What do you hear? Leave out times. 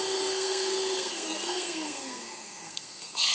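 A small electric motor runs with a steady whine.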